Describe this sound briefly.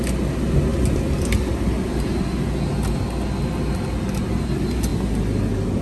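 RAM 5500's 6.4-litre gas V8 idling, heard from inside the cab, with the air-conditioning blower running on a cold vent test.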